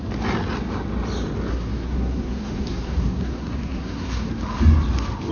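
A hand scooping and raking through dry, powdery red dirt: a gritty rustle of soil and small clods sifting and crumbling between the fingers, with a dull thump about four and a half seconds in.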